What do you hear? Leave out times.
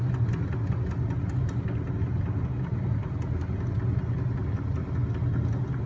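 Home-built magnet engine demonstrator running steadily: a battery-powered electric motor spinning a flywheel on a crankshaft, giving a steady low mechanical hum with faint clicking over it.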